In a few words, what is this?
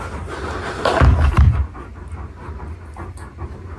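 dog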